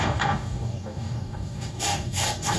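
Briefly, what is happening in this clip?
Cookware being handled as gravy is scraped from a cast-iron skillet into a saucepan: soft scrapes and light knocks of metal on metal.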